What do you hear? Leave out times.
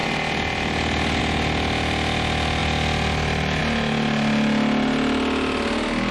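Cordless impact wrench hammering without a break on a very tight, rusted cab-mount bolt of a 1957 Autocar truck.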